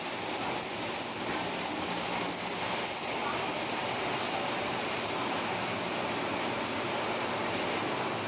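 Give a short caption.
MTR M-Train electric multiple unit running at speed, heard from on board: a steady, loud rumble of wheels on rail and traction motors.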